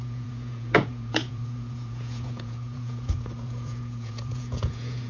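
Trading cards and foil card packs handled on a tabletop: a few faint taps and rustles, the clearest about half a second in, over a steady low hum.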